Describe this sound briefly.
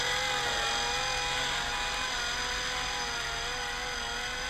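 Esky Honey Bee CT electric RC helicopter in flight, its motor and rotor whining steadily, the pitch wavering up and down with the throttle.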